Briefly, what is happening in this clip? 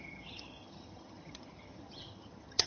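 Garden birds singing.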